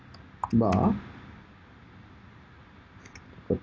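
Keystrokes on a computer keyboard, typing out code: a few separate taps, then a quicker group of taps near the end.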